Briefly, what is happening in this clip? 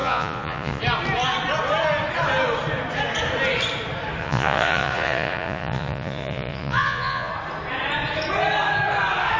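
Players' voices calling out across an echoing gymnasium, over thuds of running footsteps on a hardwood court during a goaltimate point.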